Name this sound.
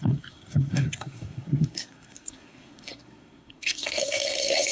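pouring drink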